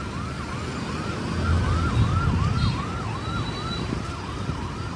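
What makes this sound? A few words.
siren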